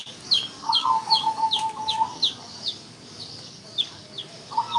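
Young chicks peeping: short, high calls that slide downward, about two a second. Twice, a longer, steady, slightly wavering note sounds beneath them.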